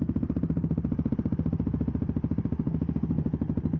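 Quad (ATV) engine running steadily at low revs, with an even, rapid putter of exhaust pulses.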